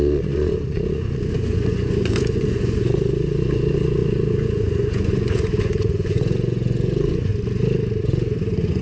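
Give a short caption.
Coolster 70cc pit bike's small four-stroke single running steadily, heard from the rider's seat as it rides a rough trail, with a few short knocks along the way.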